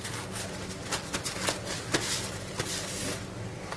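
Paper towels crinkling and rustling in a run of small crackles as they are pressed onto a wet, beet-cured salmon fillet to blot it dry and then peeled off it.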